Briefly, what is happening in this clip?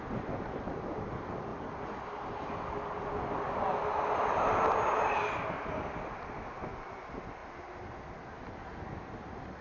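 Wind and rolling noise on a bike-mounted camera while cycling through city traffic.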